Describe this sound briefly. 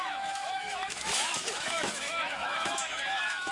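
Steel swords striking plate armour and shields again and again in a full-contact armoured sword-and-shield fight: many sharp, irregular strikes, some ringing briefly, over the voices of a crowd.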